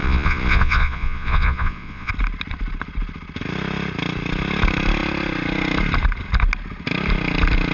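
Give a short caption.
Dirt bike engine under way, revving up and down as the throttle is opened and closed.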